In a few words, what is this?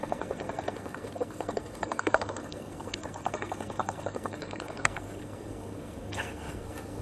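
fishing lure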